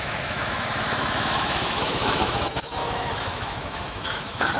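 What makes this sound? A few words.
animal call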